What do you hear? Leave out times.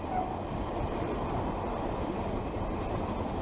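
Train running along the track: a steady, loud rumble of wheels on rail, coupled close behind steam locomotive Ab 608's tender.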